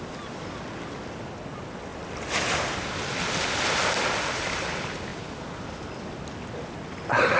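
Small waves washing onto a sandy beach, with wind on the microphone. The surf noise swells for a few seconds around the middle. Laughter breaks in just before the end.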